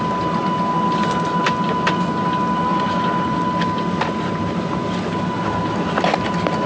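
Steady drone of a ship's engines and machinery heard inside the bridge, with a thin steady high tone running through it and scattered light clicks and rattles. A few sharper knocks come close together near the end.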